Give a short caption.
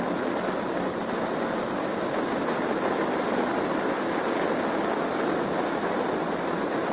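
Steady rush of wind and road noise from riding a Suzuki cruiser motorcycle at speed.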